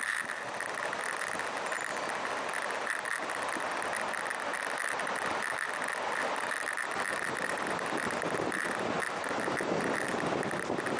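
Bicycle being ridden along a paved road, its front basket and the camera stand on it rattling and knocking over and over with the jolts, over a steady rolling noise.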